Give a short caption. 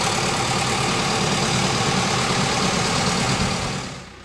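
Apollo 85 hp tractor's diesel engine running loud and close while it carries a round bale on the front-end loader.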